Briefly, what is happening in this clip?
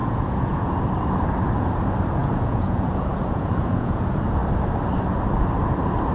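Steady rumble of distant road traffic, with no distinct separate sounds.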